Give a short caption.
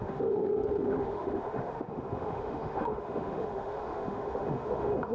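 Muffled underwater drone and sloshing picked up by the sealed microphone of a waterproof Nikon Coolpix AW100 held under the sea surface in shallow water, with two brief drops in level.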